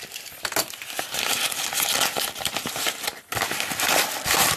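Packaging crinkling and rustling as a parcel is opened by hand, in irregular bursts that are loudest about two seconds in and again near the end.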